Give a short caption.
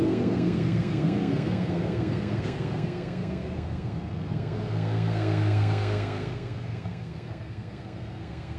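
Motor vehicle engines passing in the background over a steady low rumble.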